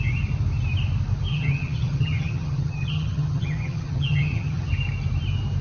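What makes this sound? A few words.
bird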